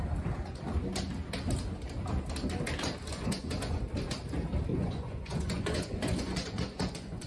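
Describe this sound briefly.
Large hailstones pelting the house and a cracked window pane.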